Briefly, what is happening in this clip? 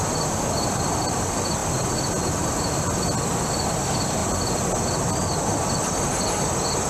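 Chorus of insects.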